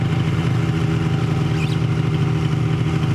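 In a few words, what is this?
snowmobile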